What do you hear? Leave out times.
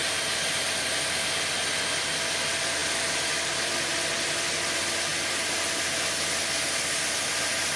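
Truck-mounted high-pressure water-jetting paint-removal unit running steadily, its jet and vacuum recovery giving a loud, even hiss over the steady hum of the truck's engine and pump.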